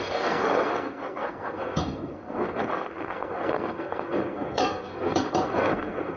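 Crumbly flour-and-tapioca dough being worked by hand and with a metal spoon in a stainless steel bowl: steady rustling and scraping, with a few sharp clinks of the spoon against the bowl, the loudest a little after four and a half seconds in.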